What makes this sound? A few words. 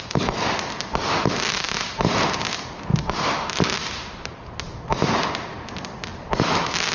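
firework cake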